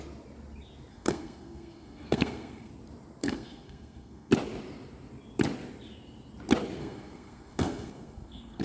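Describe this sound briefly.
Honor guard soldiers' boots stamping in unison in a slow ceremonial march on stone paving and steps.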